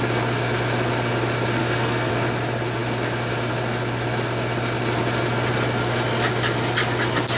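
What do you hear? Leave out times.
A steady low mechanical hum with several faint steady tones above it, like a fan or air-conditioning unit.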